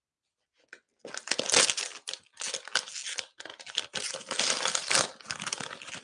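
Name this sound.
card pack wrapper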